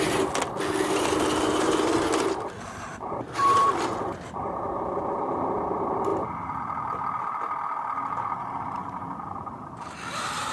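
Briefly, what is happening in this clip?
Radio-controlled scale Volvo A40G dump truck driving over gravel in stops and starts. Short high beeps sound a few times, like a reversing alarm.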